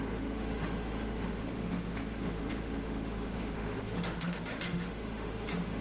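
John Deere compact tractor's diesel engine running steadily under a loader load of grass clippings. A quick cluster of sharp cracks comes about four and a half seconds in, with a few single clicks elsewhere.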